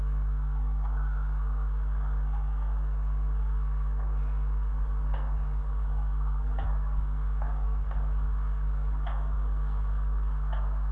Kareela, NSW, Australia - Very tall light post at the edge of Kareela oval, near my house
What you can hear is the wires inside the pole banging around, as well as the sounds of the wind and a slight electric hum.
Two JRF contact microphones (c-series) into a Tascam DR-680.
Kirrawee NSW, Australia, 6 September 2014